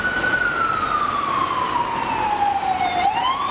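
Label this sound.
siren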